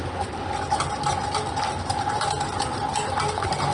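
Wire whisk stirring yogurt in a glass bowl: light, irregular ticks of the wires against the glass, over a faint steady hum.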